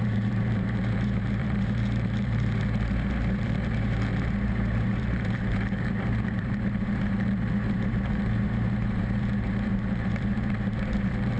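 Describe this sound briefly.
John Deere D140 lawn tractor's engine running steadily, heard close up, driving a front-mounted snowblower that is throwing snow out of its chute.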